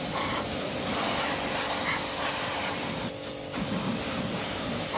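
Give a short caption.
A small bristle brush scrubbing soapy foam on a motorcycle's spoked rear wheel, with a few sharp clicks.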